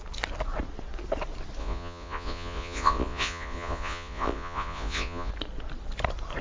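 Close-miked eating of a soft mousse dessert with a spoon: irregular small mouth clicks and smacks, with the spoon scooping from a plastic tub.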